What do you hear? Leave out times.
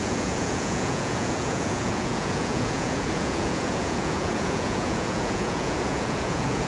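Eagle Creek's whitewater cascading over a rock chute at Twister Falls, heard up close as a steady, loud rushing of falling water.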